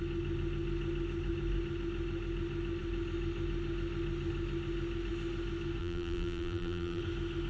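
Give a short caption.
John Deere 6930 Premium tractor's six-cylinder diesel running steadily at a constant speed, a low rumble with a steady hum on top, heard close up from a mount on the tractor.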